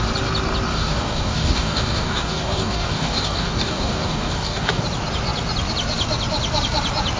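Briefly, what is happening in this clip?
Model airplane's motor and propeller buzzing as it flies overhead, its pitch sliding up and down as it passes.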